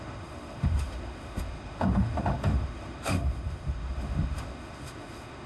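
A propane hose fitting being handled and pushed onto the inlet of a portable forced-air propane heater: a run of clunks and clicks over a faint steady hum, the sharpest click about three seconds in.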